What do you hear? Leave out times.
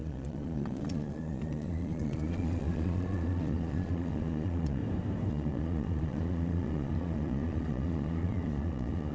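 Airliner engines heard from inside the cabin.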